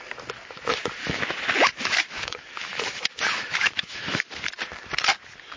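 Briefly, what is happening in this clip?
Dense, irregular clicks, scrapes and crackling from hands working a 12-gauge semi-automatic shotgun and its ammunition.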